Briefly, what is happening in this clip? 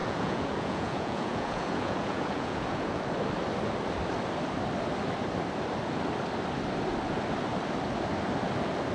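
Steady rush of flowing river water, an even noise that doesn't change.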